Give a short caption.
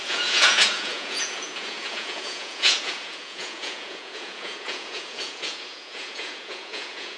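Container flat wagons of a freight train rolling past, wheels clacking irregularly over rail joints over a steady rumble. The sound fades as the last wagons pull away.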